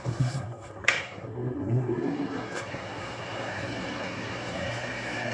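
A small square electric fan is switched on with a click. It spins up with a rising whine, then runs with a steady whir.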